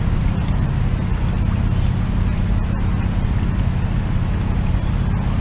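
Steady, high-pitched insect chorus, with a low rumble underneath and a few faint clicks.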